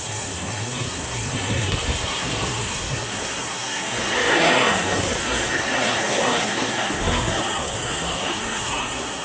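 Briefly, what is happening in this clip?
Jet airliner's engines running as it passes.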